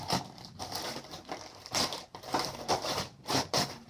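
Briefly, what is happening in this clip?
Packaging crinkling and rustling in the hands in irregular bursts as a small package is torn open.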